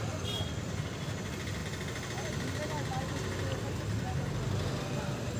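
Steady low rumble of vehicle engines, with faint voices in the background.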